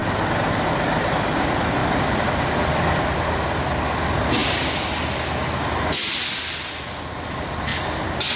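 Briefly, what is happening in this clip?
Scania 113 truck's air suspension valves venting compressed air.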